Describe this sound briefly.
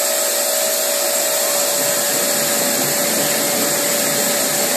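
Planetary concrete floor grinder polishing a concrete slab on resin diamond pads, running steadily together with its dust-extraction vacuum: a constant whining hum with a steady high tone.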